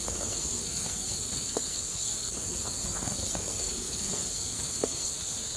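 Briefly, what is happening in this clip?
Steady chorus of insects trilling, a continuous high-pitched buzz with a fine pulsing texture.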